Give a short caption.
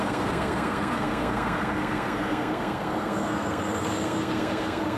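Road traffic.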